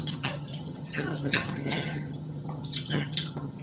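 A man chewing a mouthful of macaroni and cheese: faint wet mouth sounds and small clicks, scattered irregularly.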